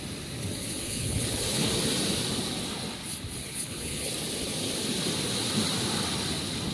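Steady wash of waves breaking on a pebble shore, with wind buffeting the microphone.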